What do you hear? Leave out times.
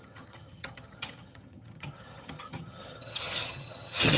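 Small metal clicks and taps of bolts and a socket being handled.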